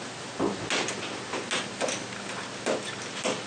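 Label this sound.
K'NEX pieces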